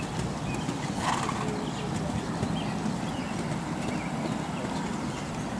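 A horse cantering on sand arena footing, its hoofbeats soft and muffled over a steady outdoor background, with a short louder sound about a second in.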